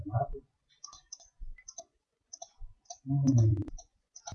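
Computer mouse buttons clicking: a scattered run of short, sharp clicks, several a second at times. A brief low murmur comes through about three seconds in.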